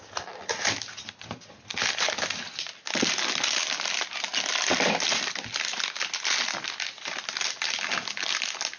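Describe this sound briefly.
A Pop Mart blind box being opened by hand.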